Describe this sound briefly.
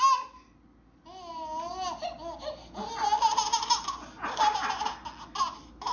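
Baby laughing in several bursts.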